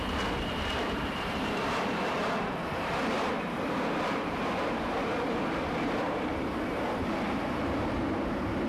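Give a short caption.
Jet airliner, a Boeing 737-200, passing low overhead on landing approach with its gear down. Its engines make a loud, steady noise.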